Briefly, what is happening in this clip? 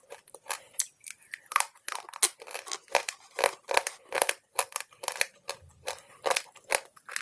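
Slate pencils being bitten and chewed: a dense run of sharp, crisp cracks and crunches, with a couple of short pauses.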